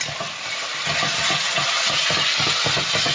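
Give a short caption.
Onion-spice masala with freshly added chilli powder sizzling in oil in a metal kadai.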